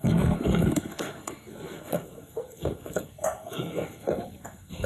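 Boerboel gnawing a bone or horn chew: irregular crunches and clicks of teeth on the chew, heaviest in the first second.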